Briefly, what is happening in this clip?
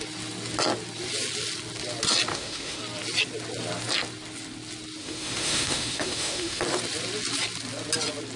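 Broccoli and carrot stir-frying in hot oil in a pan: a steady sizzle.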